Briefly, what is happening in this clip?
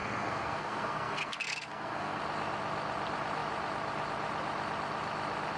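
Fire engine running steadily beside the hose lines, a continuous engine drone.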